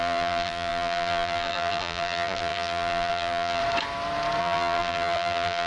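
A few light metallic clicks from bicycle chain links being handled in the fingers, over a steady high-pitched tone that runs throughout.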